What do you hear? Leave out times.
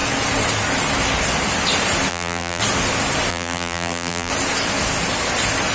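Steady rain falling, an even hiss throughout, with a few faint clinks of spoons and forks on plates.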